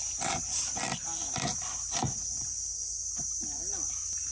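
A large curved chopping knife cutting through fish onto a wooden chopping block, four sharp chops about half a second apart, the last one the loudest.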